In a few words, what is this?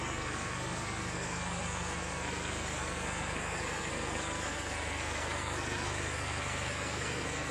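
truck engine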